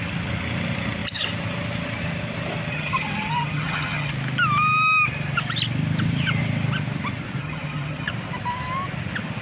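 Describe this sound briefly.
Baby long-tailed macaque giving repeated high, shrill calls that each drop in pitch, coming in clusters of several with pauses between, mixed with a few short harsh noisy sounds.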